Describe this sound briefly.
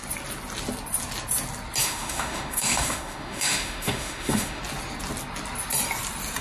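Metal spoon stirring a wet rice, egg and vegetable mixture in a bowl, with several irregular clinks as the spoon knocks against the bowl.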